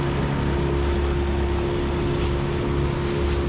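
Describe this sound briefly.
Motorboat engine running steadily under way, a steady hum with wind and rushing water from the wake.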